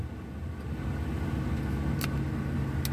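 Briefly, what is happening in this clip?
Vehicle engine and tyre noise on a wet road, heard from inside the cab while driving: a steady low hum.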